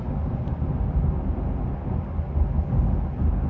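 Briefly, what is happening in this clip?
Steady, low drone of a Toyota Land Cruiser Prado 150's 2.8-litre turbodiesel and its tyres on the road, heard inside the cabin while cruising at highway speed in top gear.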